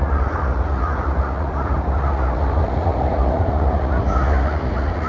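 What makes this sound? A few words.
crow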